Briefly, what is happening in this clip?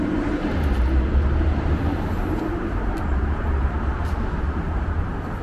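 City street traffic: cars going by on the road with a steady low rumble, swelling a few times as vehicles pass.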